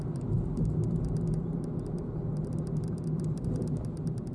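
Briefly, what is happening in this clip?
Car driving along a road, heard from inside the cabin: a steady hum of engine and tyre noise.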